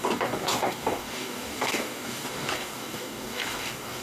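A few scattered clicks and knocks from a TV's power plug and cord being handled and pushed into a wall outlet, over a faint steady hum.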